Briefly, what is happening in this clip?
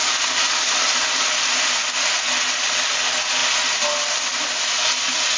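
Water poured into hot oil and fried onions in a large pot, setting off a loud, steady sizzle as the mixture is stirred with a spatula.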